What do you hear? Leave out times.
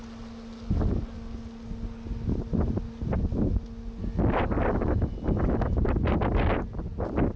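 Honeybees of a strong colony humming steadily over the opened hive, with gusts of wind rumbling on the microphone several times.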